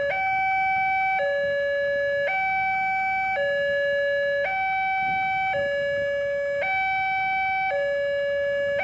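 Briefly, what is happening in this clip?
Railway level-crossing alarm sounding from the crossing's horn loudspeaker.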